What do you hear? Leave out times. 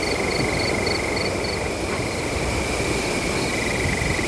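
A chorus of calling animals: several fast pulsing trills at different pitches that start and stop again and again, over a steady background hiss.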